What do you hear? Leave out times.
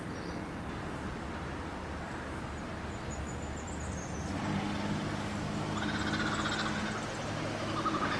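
Outdoor ambience: birds calling repeatedly.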